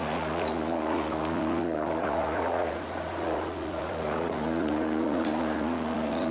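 An engine running at a steady speed, a low humming drone that varies a little in strength, with a single sharp click about four seconds in.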